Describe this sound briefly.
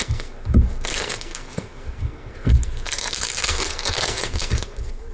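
Foil football-card pack wrappers being torn open and crinkled, in several separate bursts, with short taps and clicks from the cards being handled in between.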